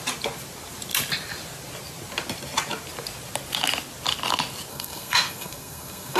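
Makeup containers being handled: irregular light clicks and taps, with a sharper click about four and a half seconds in and a quick run of knocks near the end.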